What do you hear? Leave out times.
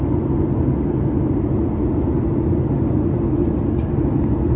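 Steady cabin noise of a Boeing 737 MAX 8 in flight: an even, deep rumble of CFM LEAP-1B engine and airflow heard from a window seat over the wing.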